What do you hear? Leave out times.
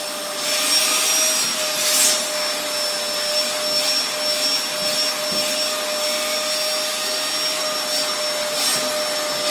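A Hoover vacuum cleaner running steadily with a constant high whine, its hiss swelling and fading at irregular moments as it is run over a cat's coat.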